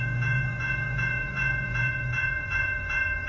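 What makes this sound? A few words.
crossing bell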